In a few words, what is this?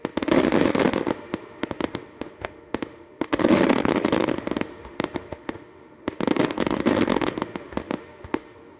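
fireworks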